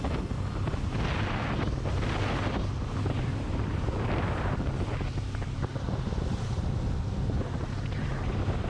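A boat's engine droning steadily as it runs over open water, with wind buffeting the microphone in irregular surges and water rushing along the hull.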